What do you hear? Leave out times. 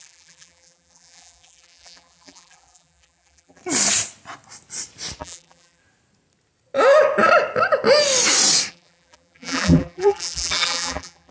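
A woman with a mouthful of lettuce coughing and spluttering, spitting the lettuce out.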